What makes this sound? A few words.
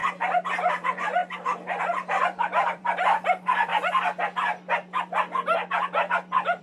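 dog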